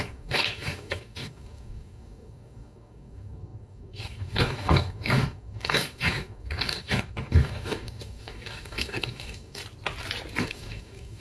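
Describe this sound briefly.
Slime being mixed and squeezed by hand, giving bouts of sharp crackling and popping clicks with quieter crackles between. It happens in three bouts.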